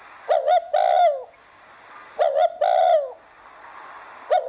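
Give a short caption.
Spotted dove cooing the 'thúc gù' coo.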